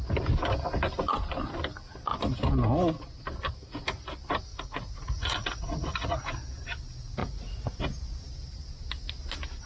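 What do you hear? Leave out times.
Hand tools clicking and knocking against metal and plastic trim under a pickup's dashboard.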